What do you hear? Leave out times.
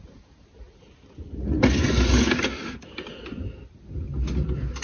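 Wooden desk drawers sliding on their runners.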